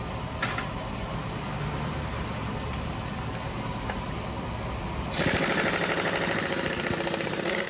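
Pneumatic impact wrench hammering on a scooter's rear axle nut: a loud, rapid rattling burst of about two and a half seconds that starts near the middle and cuts off suddenly. Before it there is a steady background hum and a single click.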